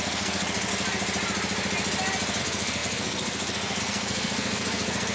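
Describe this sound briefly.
A passenger ferry's engine running steadily at cruising speed, a low, even drone with a constant hiss over it, heard on board.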